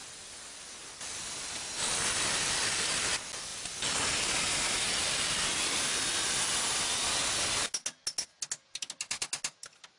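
Grinder grinding down the rivet ends on a steel truck frame rail: a loud, even hiss that starts about a second in, grows louder, dips briefly, then cuts off about eight seconds in. A quick, irregular run of sharp knocks follows.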